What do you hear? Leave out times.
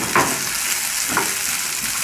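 Sliced onion rings and garlic sizzling in hot olive oil in an aluminium frying pan, with a steady frying hiss.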